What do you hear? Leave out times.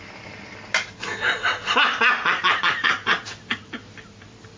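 Water sizzling faintly as it heats between two carbon rods carrying mains current.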